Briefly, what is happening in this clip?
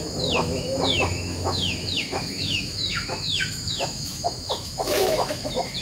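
Domestic chickens clucking softly as they forage, over a steady high insect drone and many quick chirps that fall in pitch.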